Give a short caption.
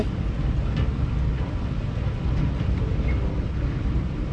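Auto chair ride running along its track.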